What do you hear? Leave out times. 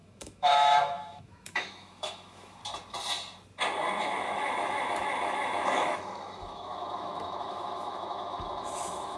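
RC Volvo FH16 truck's sound module powering up.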